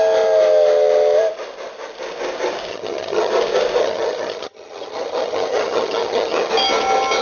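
G scale model steam locomotive's sound unit blowing a multi-note steam whistle chord that cuts off about one and a half seconds in. Then comes the steady running rumble of the train moving along the track, and a set of high steady tones comes in near the end.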